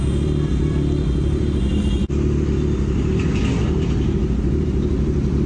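Kawasaki Z900's inline-four engine idling steadily with a low, even rumble while the bike stands at a traffic signal.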